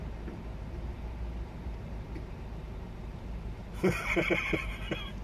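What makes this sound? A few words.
duck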